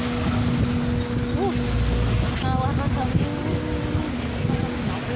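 Street traffic with a bus engine running close by, a steady low hum and rumble, with voices here and there.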